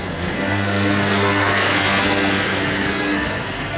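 A motor vehicle passing close by on the street, its engine hum and tyre noise swelling to a peak about halfway through and then fading.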